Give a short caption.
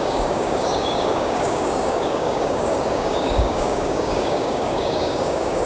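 Steady outdoor ambient noise with faint, high wild bird chirps and twitters scattered throughout, several calls overlapping in quick short notes.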